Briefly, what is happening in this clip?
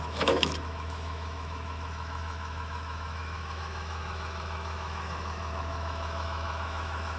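Kubota L3350 tractor's diesel engine idling steadily.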